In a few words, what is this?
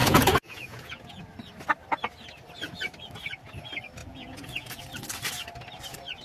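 chicken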